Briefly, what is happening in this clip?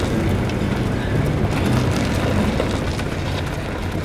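Small motorbike engine running steadily under way, a low even hum that slowly fades.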